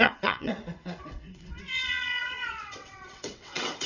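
A house cat meowing once, a drawn-out call starting about two seconds in that slides slightly down in pitch.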